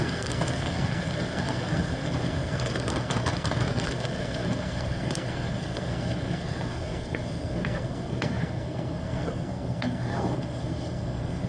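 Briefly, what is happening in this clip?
Vegetables sizzling in a hot frying pan while a wooden spatula stirs them, with occasional sharp clicks and knocks.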